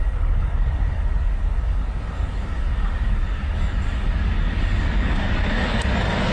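An electric locomotive hauling a container freight train approaches and passes, its running noise growing louder toward the end. A high whine runs through it and strengthens as the train draws close, and there is a single sharp click near the end.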